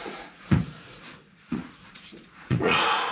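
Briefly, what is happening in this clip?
A man breathing hard and panting through the mouth during a bear crawl, in long rasping breaths, with several short low thuds between them.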